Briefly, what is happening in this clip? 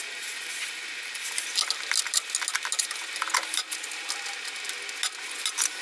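Small metal parts being handled inside a gas furnace's burner compartment.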